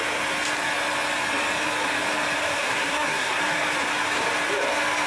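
Steady hiss from live stage amplification and the old recording, with a low steady hum running through it.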